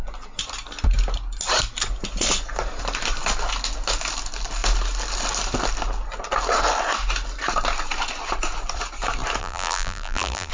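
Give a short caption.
Baseball card pack wrappers being torn open by hand, with crinkling of the foil and plastic.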